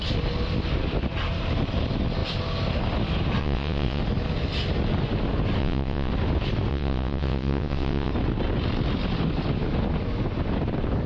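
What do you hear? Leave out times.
Steady wind rushing over the microphone of a motorcycle at riding speed, about 60 km/h, with the bike's engine and tyre noise underneath.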